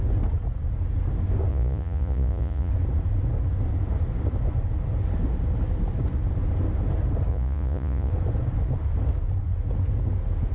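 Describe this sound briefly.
Loud, steady wind buffeting on the microphone of a camera on a road bike moving at racing speed in a pack, mostly a deep rumble.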